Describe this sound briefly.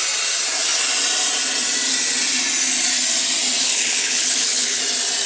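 Aerosol cavity wax sprayed through a long extension wand into a car's lower frame rail, rust-proofing it after welding.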